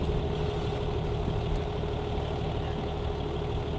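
An engine idling steadily: a low, even running sound with a constant hum.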